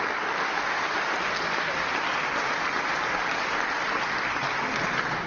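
Audience applauding, the clapping fading away near the end.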